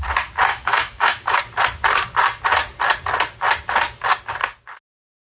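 3D-printed plastic seven-segment mechanical counter's ratchet clicking as it is cycled through its numbers: about fifteen sharp clicks, roughly three a second, stopping about four and a half seconds in.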